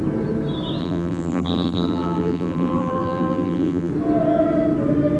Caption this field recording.
Nestled on the edge of the Chiltern Hills in Woodcote, South Oxfordshire is St Leonard's Church. It is flanked by the Reading and South Stoke Roads, the more distant A4074 and the next door farm. It is the ebb and flow of natural and man-made sounds enveloping the congregational singing that made this section of the recording stand out.